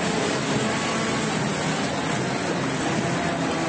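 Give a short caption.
Rotary veneer peeling lathe and its conveyors running as a log is peeled into veneer sheets: a loud, steady mechanical noise.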